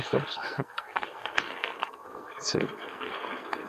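Begode electric unicycle rolling over a rough dirt path: irregular rattling clicks and a few heavier low knocks from the wheel and its suspension, over a faint steady motor whine.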